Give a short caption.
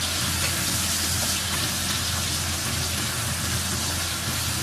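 Pork pieces and pork fat frying in oil in a stone-coated wok, sizzling steadily.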